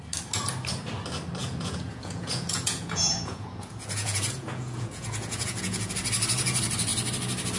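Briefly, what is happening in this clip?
Hacksaw blade scraping the worn oil-return scroll threads on a Massey Ferguson tractor's crankshaft rear end, in quick repeated rasping strokes of metal on metal, as the thread is recut deeper so the rear main seal stops leaking.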